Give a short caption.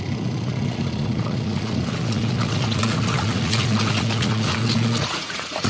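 Fujidenzo 8 kg washing machine in its wash cycle: the motor hums steadily while the pulsator churns soapy water and clothes with a sloshing splash.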